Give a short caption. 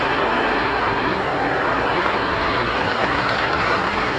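RS-25 liquid-hydrogen/liquid-oxygen rocket engine firing on a test stand: a loud, steady roar.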